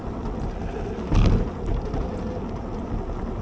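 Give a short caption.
Lectric XP Lite e-bike's rear hub motor whining at a steady pitch under way, over a rush of wind and tyre noise. A few sharp knocks as the bike jolts over bumps.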